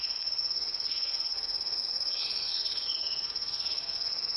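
Forest ambience: an insect trilling steadily in a fast, even pulse, with one bird call about halfway through that rises and then slides down.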